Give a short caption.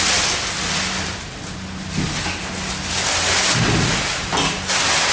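Stretched canvases and picture frames being shifted among a stack, scraping and rustling.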